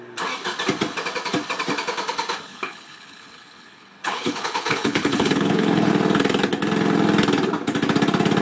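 Honda CRX Si engine being cranked on its starter for its first start, in two tries: a short burst of about two seconds, then a longer, louder spell of about five and a half seconds that stops abruptly.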